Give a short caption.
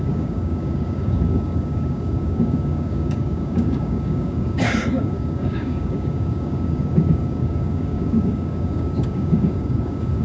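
Cabin noise inside a Taiwan Railways Tze-Chiang push-pull express car on the move: a steady low rumble of the running train with a constant faint high tone.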